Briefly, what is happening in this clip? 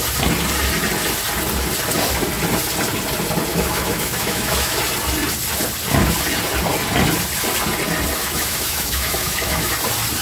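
Water running and gushing steadily while a piglet pen is washed out, with a few short knocks.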